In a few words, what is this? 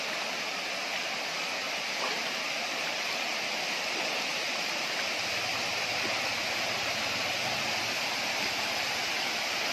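floodwater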